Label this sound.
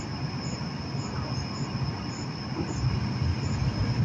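cricket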